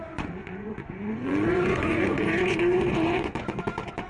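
BMW E30 drift car's engine revving hard while sliding, its pitch rising and then held high for a couple of seconds. Sharp pops and cracks come through it, in a quick cluster near the end as the revs drop.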